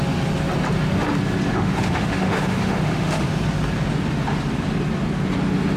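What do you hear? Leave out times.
Diesel engine of a Caterpillar tracked hydraulic excavator running steadily with a low hum.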